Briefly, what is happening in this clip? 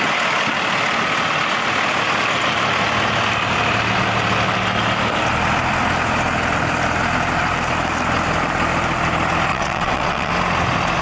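Diesel truck engine idling steadily.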